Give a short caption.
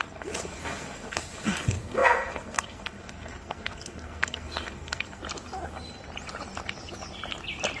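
Two month-old Doberman puppies lapping milk from a plastic bowl: a steady stream of small wet clicks and slurps.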